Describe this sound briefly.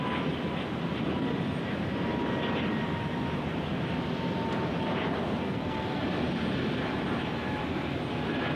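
Airbus A220's twin Pratt & Whitney PW1500G geared turbofans at takeoff thrust as the jet climbs away: a steady, dense engine rumble with a thin whine that slowly falls in pitch.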